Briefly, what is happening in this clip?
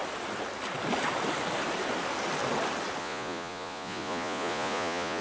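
Ocean surf washing onto a sandy beach.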